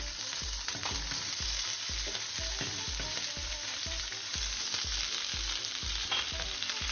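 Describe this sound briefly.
Trout fillets frying in hot olive oil in a pan: a steady, dense sizzle as the fish crisps.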